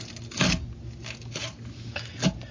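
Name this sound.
slime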